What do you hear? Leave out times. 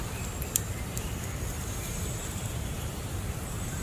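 Outdoor ambience: a steady low rumble under a thin, high insect drone.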